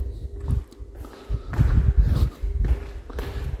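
Footsteps walking on a hard tiled floor, heard as irregular dull thumps close to the microphone, over a faint steady hum.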